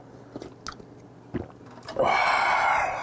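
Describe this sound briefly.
A person sipping hot broth from a ladle, with small mouth clicks and slurps.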